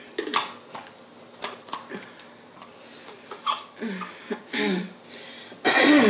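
A woman clearing her throat and coughing several times after a drink, the longest and loudest throat-clear near the end, with a few sharp clicks in between.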